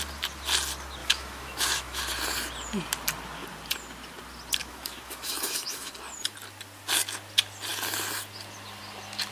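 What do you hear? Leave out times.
Someone eating soup-soaked rice from a ceramic bowl: bamboo chopsticks click and scrape against the bowl rim as mouthfuls are shovelled in, slurped and chewed. A steady low hum runs underneath.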